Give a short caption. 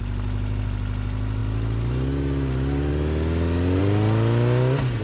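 Motorcycle engine accelerating through the gears. Its pitch climbs.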